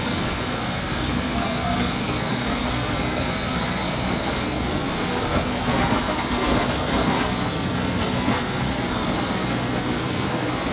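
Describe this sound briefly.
Steady, loud drone of running engines, as of emergency vehicles idling, with a few faint steady whining tones above it.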